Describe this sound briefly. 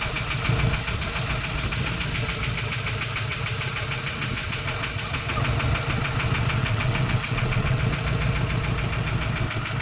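Fishing boat's engine running steadily with a fast, even knocking beat.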